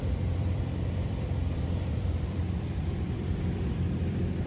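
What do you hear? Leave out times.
A single-engine Cessna's piston engine and propeller droning steadily in cruise, heard inside the cabin.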